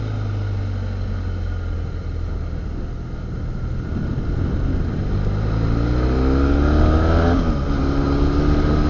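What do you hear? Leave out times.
BMW F800GS parallel-twin motorcycle engine heard from on board while riding.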